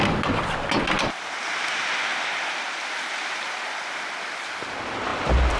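A few sharp clicks and knocks as a glass-paned dome door is handled, then a steady, even hiss of distant sea surf.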